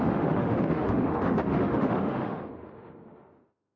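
Wind buffeting the microphone of a camera filming from a moving vehicle, with road noise, fading out near the end.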